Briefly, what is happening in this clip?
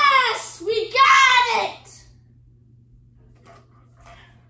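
A boy shouting in triumph.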